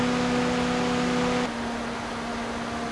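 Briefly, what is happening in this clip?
Two 120 mm PC case fans, the Corsair RS120 Max and a comparison fan, running one after the other at 100% speed and recorded with 10 dB of added gain. The first gives a steady rush of air with a strong hum and overtones.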